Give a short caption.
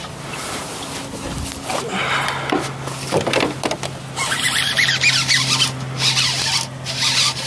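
Fishing reel winding in line with rapid, irregular clicking while a hooked bass is played.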